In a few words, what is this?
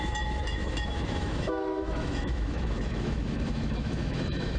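freight train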